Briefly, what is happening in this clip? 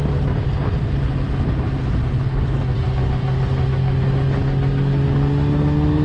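Suzuki GSX-R1000 inline-four running through an Akrapovic full exhaust while riding. The engine note holds steady.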